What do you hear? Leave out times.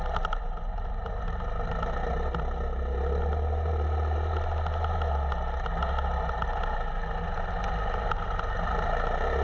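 KTM 525 EXC single-cylinder four-stroke enduro motorcycle engine running steadily while riding, its low note swelling louder a few times as the throttle is worked.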